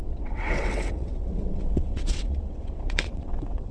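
Steady low rumble of handling noise on a handheld microphone, with a soft rustle near the start and a few brief clicks.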